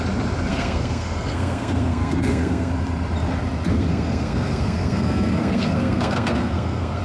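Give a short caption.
Diesel engine of a JCB 380 tracked excavator running steadily as it digs and loads, its low drone rising and easing a little as the work goes on, with a few sharp knocks scattered through.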